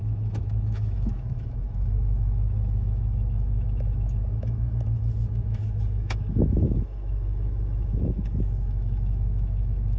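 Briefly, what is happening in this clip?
1989 Ford F-150 pickup heard from inside the cab, rolling slowly in four-wheel drive with a steady low engine and drivetrain rumble.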